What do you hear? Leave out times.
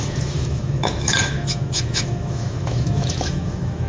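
Hammer striking a steel chisel to chip plaster investment off a cast aluminium piece: sharp metallic taps with a brief high ring, irregular and often in quick pairs or clusters, over a steady low hum.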